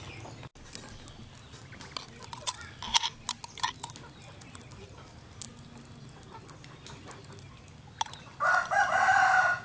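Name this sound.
rooster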